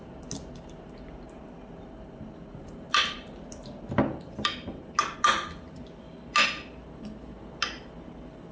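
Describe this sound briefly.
Metal spoon clinking and scraping against a ceramic baking dish while spreading thick white sauce over diced potatoes.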